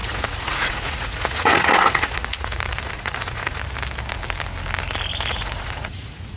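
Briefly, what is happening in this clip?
Small kindling fire crackling and popping in a portable camp fire stand.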